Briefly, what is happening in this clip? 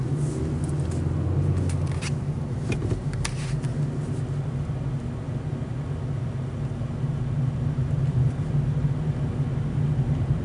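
Car cabin noise while driving: a steady low rumble of engine and tyres, heard from inside the car.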